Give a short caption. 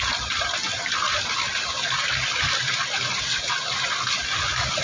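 Water rushing steadily along a small concrete-walled irrigation ditch, with a fairly strong current.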